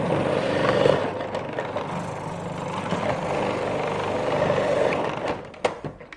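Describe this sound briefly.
Electric food processor running with a grating disc, shredding pumpkin as it is pushed down the feed tube. The motor note wavers as the pieces are pressed through.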